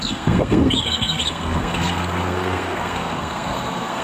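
Outdoor lakeside ambience: a bird gives a quick run of high chirps about half a second in, over a couple of low gusts on the microphone. Then comes the steady low hum of a vehicle engine.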